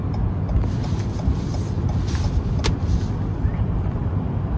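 Wind buffeting the microphone: a steady low rumble with irregular gusty flutter, and one sharp click a little past the middle.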